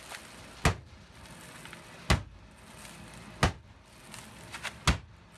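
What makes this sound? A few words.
sledgehammer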